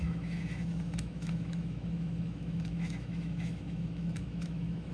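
Scattered light clicks and knocks from handling a plastic air pistol and a flashlight, over a steady low hum.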